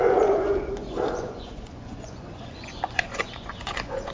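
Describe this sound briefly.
A Doberman eating raw chicken, organ meat and chicken feet from a stainless steel bowl: wet chomping and chewing in short irregular bouts.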